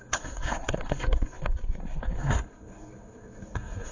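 Handling noise as the camera is moved and repositioned: a loud, irregular run of knocks, clicks and rubbing on the microphone. It starts shortly after the beginning, lasts about two seconds and then stops, over a faint clock ticking.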